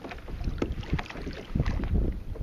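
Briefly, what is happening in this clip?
Small sea waves lapping and slapping against a kayak, with many short splashes, and wind rumbling on the microphone.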